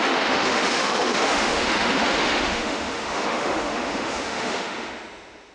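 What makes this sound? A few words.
waves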